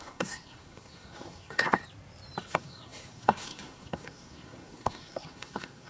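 Knife and cleaver blades slicing through beef balls and striking a wooden chopping block, giving irregular sharp knocks, loudest about two seconds in and again past the middle. Chicks peep with short falling cheeps in the background.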